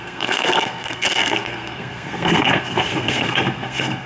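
Plastic snack packaging crinkling and rustling as it is handled, in a string of short bursts.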